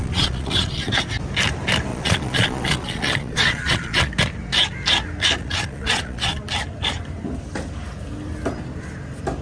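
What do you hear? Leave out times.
Scales being scraped off a large fish with a hand scaler.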